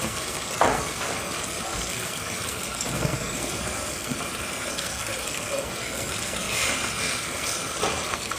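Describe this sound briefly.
Water running steadily, with scattered short knocks and clatters throughout.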